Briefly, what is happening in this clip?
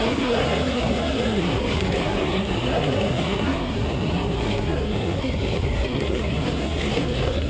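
Open-cockpit Oreca Formula Le Mans prototype at racing speed, heard from an onboard camera. Its engine runs under heavy, steady wind buffeting on the microphone.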